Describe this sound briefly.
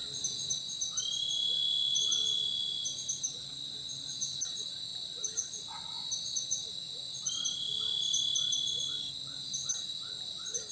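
Night-time tropical forest insect chorus: several insects trilling steadily at high pitch, with rows of short repeated chirps.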